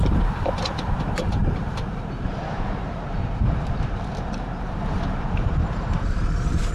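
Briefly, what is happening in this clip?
Clicks and rattles of a tie-down strap and buckle being pulled tight over recovery boards and a solar panel on a 4WD's rear rack, over a steady low vehicle hum.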